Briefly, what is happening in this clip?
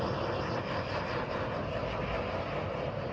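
Handheld gas blowtorch burning with a steady rushing hiss, its flame played over cheese-topped pizzas in clay cups.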